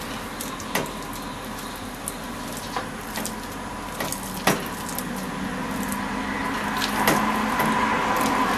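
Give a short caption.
Hands squeezing and turning bone-in short ribs in a flour coating in a stainless steel bowl: soft squishing and rustling, with scattered sharp clicks of fingers or bone against the bowl, over a faint steady hum.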